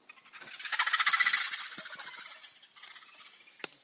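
An animal call, a rapid pulsing buzz that swells to a peak about a second in and fades over the next second and a half. Soft crackles of dry leaf litter and a sharp click near the end.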